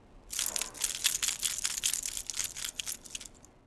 Sound effects > Objects / House appliances
key chain jingling